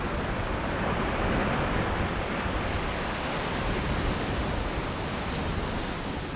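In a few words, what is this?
ocean waves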